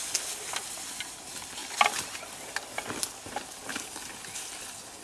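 Footsteps and rustling through tall grass, with irregular small clicks and snaps of stems and one sharper snap about two seconds in.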